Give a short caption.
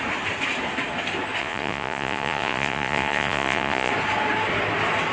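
A passenger train departing behind a WCAM-2 electric locomotive rolls slowly past. Its steel wheels clatter over rail joints and the noise grows gradually louder.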